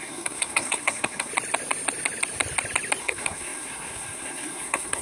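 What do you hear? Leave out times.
A fingertip taps the water surface at an eel hole in a flooded rice paddy, a commonly used way to draw the eel out.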